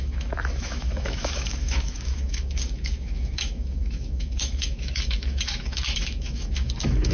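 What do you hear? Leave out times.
Plastic fittings and tubing of a lumbar drain set being handled and pushed onto a pole-mounted clamp: scattered light clicks and rattles over a steady low hum.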